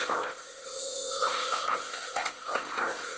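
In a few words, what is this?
stirring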